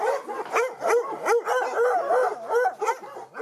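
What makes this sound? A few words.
dog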